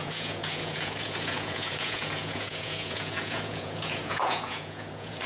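Aluminium foil crinkling and crackling as it is folded and crimped around a food parcel by hand. A brief falling squeak about four seconds in.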